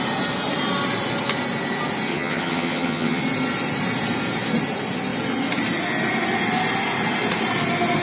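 Steady outdoor city background noise: a low hiss with the hum of distant traffic, and a couple of clicks near the end.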